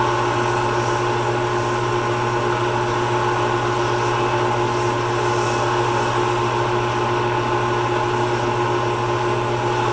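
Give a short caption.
Wood lathe running at a steady speed, a constant motor hum with a higher steady whine, as an acrylic pen blank on its mandrel is polished with a cloth.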